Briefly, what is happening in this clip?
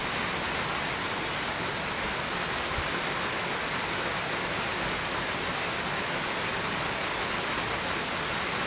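Light rain falling on tree leaves and palm fronds: a steady, even hiss.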